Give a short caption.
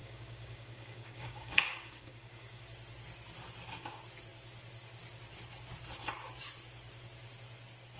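Kitchen knife slicing the peel off a whole pineapple on a wooden cutting board.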